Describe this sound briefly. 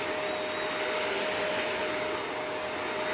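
Vacuum cleaner running steadily on carpet.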